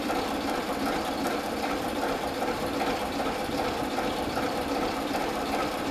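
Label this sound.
diesel locomotive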